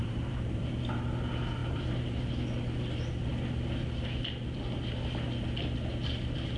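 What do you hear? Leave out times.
Steady low room hum from equipment running in the room.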